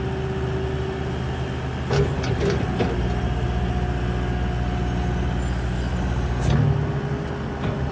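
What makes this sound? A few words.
skid steer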